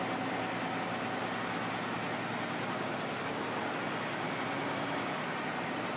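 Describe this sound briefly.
Heavy semi-truck on the road, heard from a nearby vehicle.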